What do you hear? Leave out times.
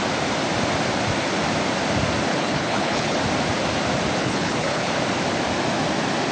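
Broad waterfall pouring over a stone dam wall into a pool, a steady, dense rush of falling water.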